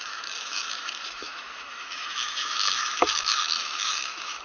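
Metal climbing gear rattling and scraping along a steel safety cable as a climber steps across a swinging plank walkway. A few sharp knocks come about three seconds in.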